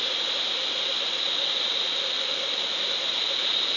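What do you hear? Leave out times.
Steady, unchanging hiss with a constant high tone and a fainter low hum, as picked up by a GoPro's microphone sealed in its waterproof housing underwater.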